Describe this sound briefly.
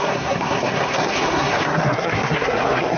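Heavy rain and rushing flash-flood water.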